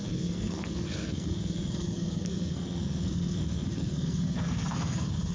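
An engine running steadily off-camera, a low rumble that grows slightly louder near the end, with a thin steady high-pitched tone above it and a few faint clicks.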